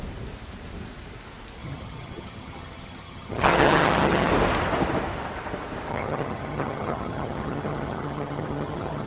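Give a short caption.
Rainstorm: steady rain with low rumbling thunder fading in.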